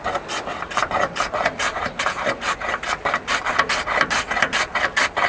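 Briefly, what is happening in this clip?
A block of ice pushed quickly back and forth across a wooden ice-shaving board, shaving ice.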